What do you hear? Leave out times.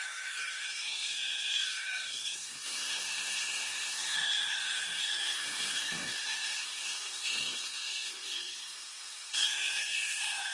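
Dongcheng electric plunge router running at speed and cutting wood, its high motor whine sagging and rising in pitch as the bit takes the cut, over the rasp of wood being cut away. The sound jumps abruptly a few times between passes.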